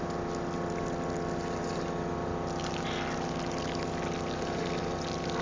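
Rainman watermaker's high-pressure pump running with a steady hum, holding about 850 psi while it makes fresh water. Product water trickles from its hose.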